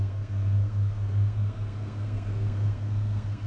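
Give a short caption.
Steady low drone inside an aerial ropeway cabin travelling along its cables, with a faint even hiss above it.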